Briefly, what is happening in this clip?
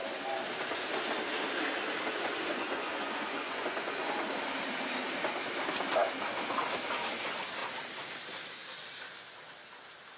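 Steam-hauled passenger train approaching and passing, its rolling noise growing louder.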